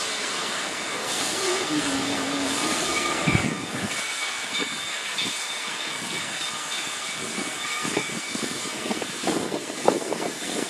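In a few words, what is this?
steam locomotive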